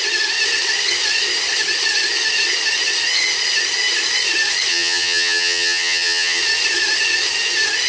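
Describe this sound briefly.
A Gawoody electric motor kit driving a 1Zpresso K Pro hand grinder, grinding light-roast coffee beans at espresso fineness.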